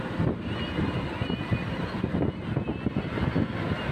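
Bus engine and road noise heard from inside the cabin while the bus is driving, a loud, steady low rumble.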